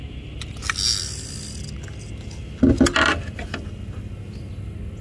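Fishing rod and reel being handled in a boat: a short rasp about a second in, then a quick cluster of about three sharp metallic knocks, the loudest sound, just under three seconds in.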